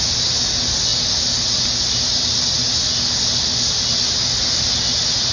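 Steady high-pitched drone of a chorus of summer insects, with a low steady hum underneath.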